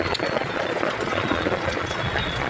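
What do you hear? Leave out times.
Heavy rain pouring down onto a wet street, a steady hiss of falling water with countless small patters of drops.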